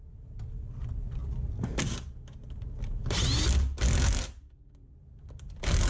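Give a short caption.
Cordless power driver with a socket running in the bolts of a manual transmission case, over a dozen short bursts with pauses between them as each bolt is driven down.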